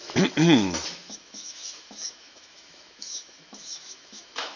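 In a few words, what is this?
cough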